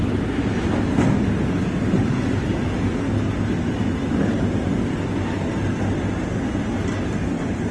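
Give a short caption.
Freight train of tank wagons rolling past, a steady rumble of wheels on rail with clickety-clack.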